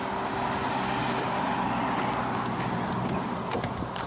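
A car engine running steadily with a low hum that swells a little in the middle. Two sharp clicks come late on, as the car's driver's door is unlatched and swung open.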